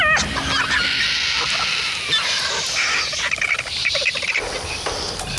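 Vultures squabbling at a carcass: a short wavering squeal, then a long harsh hiss, then a run of sharp clicks and short chirps.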